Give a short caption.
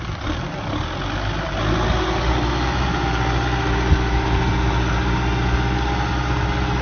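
Kubota M6040SU tractor's four-cylinder diesel engine running steadily as the tractor crawls along a soft earth bank.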